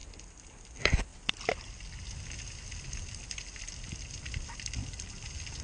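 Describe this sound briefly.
Underwater sound picked up by a camera in its housing during a dive: a steady low water rumble with faint crackling.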